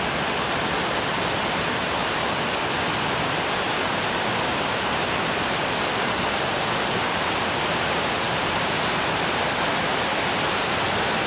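Steady, even rushing noise with no breaks or changes.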